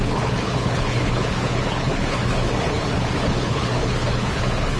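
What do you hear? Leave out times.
Whirlpool bathtub's jets running: a steady motor hum with water churning in the filled tub.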